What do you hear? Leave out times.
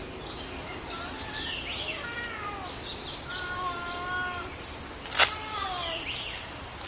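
Sharp knocks of a hatchet striking wood.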